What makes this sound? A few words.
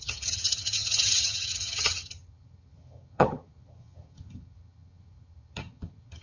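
coffee grinder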